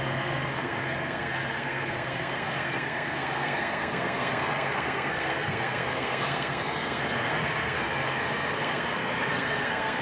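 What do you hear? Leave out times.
Prawn cracker production line machinery running: a steady low mechanical hum with a thin high whine above it and occasional light clicks, as the dough extruder pushes out strands of cracker dough.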